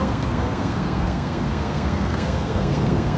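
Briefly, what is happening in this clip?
Transit bus and the surrounding cars idling in stopped traffic: a steady low engine hum under a faint street haze.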